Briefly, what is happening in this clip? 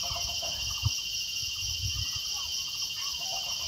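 Steady outdoor chorus of insects chirring, a continuous high-pitched drone that holds without a break, with scattered low rumbles and thuds underneath.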